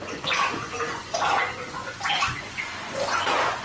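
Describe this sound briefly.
Bathtub of foamy bath-bomb water draining out through the plughole: irregular water noises.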